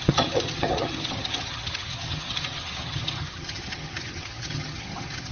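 Rajma and soya kebab patties shallow-frying in oil in a non-stick pan: a steady sizzle with small crackles.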